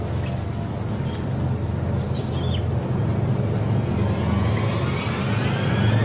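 A low steady drone with a rising whine that sweeps upward from about halfway in, over scattered bird chirps.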